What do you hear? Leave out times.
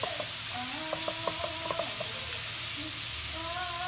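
Chopped shallots, garlic, chillies and palm sugar sizzling in hot oil in a nonstick wok, with the spatula scraping and tapping against the pan as they are stir-fried until cooked and fragrant. The sizzle is steady, with frequent short clicks from the spatula.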